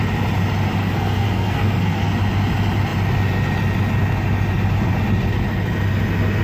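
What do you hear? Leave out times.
Helicopter in flight heard from inside the cabin: a loud, steady drone of rotor and engine, with a thin high whine running over it.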